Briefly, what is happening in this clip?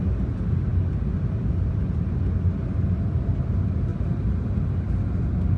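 Steady cabin noise aboard an Embraer 190 airliner in flight: a deep rumble of airflow and engines, with a faint hum that drifts slightly in pitch.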